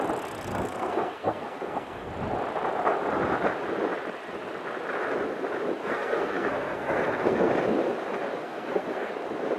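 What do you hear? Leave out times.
Jet airliner engine noise, a rough rushing that wavers in loudness, with wind buffeting the microphone.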